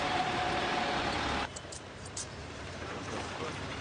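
Front-end loader's diesel engine running loud with a steady whine over a low rumble, cutting off abruptly about one and a half seconds in. A much quieter background with a few faint ticks follows.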